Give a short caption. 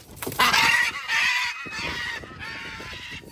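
Macaws screeching: four harsh, loud squawks.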